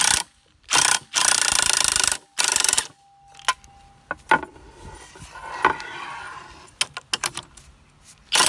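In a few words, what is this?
power tool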